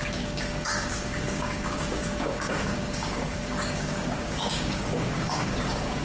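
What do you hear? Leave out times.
Small dog lapping water from its bowl: irregular wet clicks and slurps.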